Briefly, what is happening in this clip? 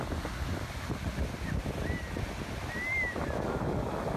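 Sea surf breaking and washing up the beach, with wind buffeting the microphone.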